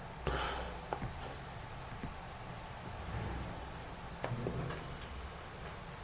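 A continuous, high-pitched, rapidly pulsing trill of an insect, most likely a cricket, with a faint low hum beneath it.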